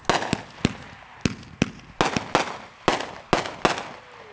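Aerial firework shells bursting in a quick string of about a dozen sharp bangs, each with a short trailing echo.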